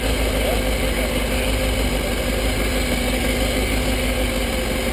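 Kawasaki ZX-6R 636 sportbike's inline-four engine idling steadily, picked up by a camera mounted on the bike.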